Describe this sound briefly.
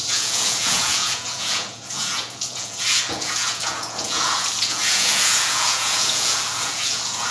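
Water spraying from a grooming-tub hose onto a wet standard poodle as it is rinsed. The spray runs steadily and swells and dips as it is moved over the coat.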